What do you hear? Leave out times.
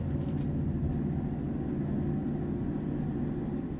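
Diesel railcar of the Nishikigawa Railway Seiryū Line running along the track, heard from inside the car: a steady engine drone with a few sharp knocks from the wheels on the rails.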